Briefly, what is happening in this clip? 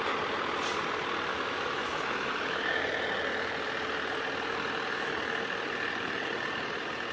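Fire department ladder truck's diesel engine running steadily close by.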